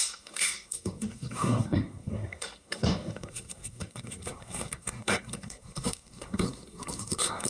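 Screwdriver turning out the mounting screws that hold a Blue Yeti USB microphone in its stand, with handling of the metal mic and stand: irregular clicks and scrapes, with a few sharper knocks near the start and about two and a half seconds in.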